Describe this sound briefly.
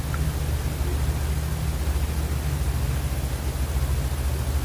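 Steady low hum over an even hiss: background room noise with no distinct events. The slow pour of the thick resin makes no sound that stands out.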